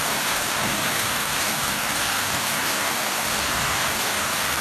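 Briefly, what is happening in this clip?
Steady rain falling on leafy potted plants, an even hiss of drops with no break.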